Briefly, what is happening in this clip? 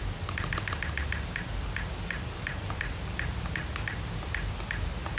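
Typing a password on an iPhone 13's touchscreen keyboard.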